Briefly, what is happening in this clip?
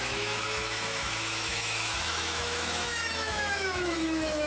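Electric trim router running at full speed, cutting into a wooden drawer front to recess a drawer lock.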